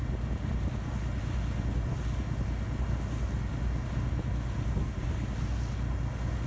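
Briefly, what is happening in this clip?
Ferry's diesel engines running steadily under way: a constant low drone, with wind noise on the microphone.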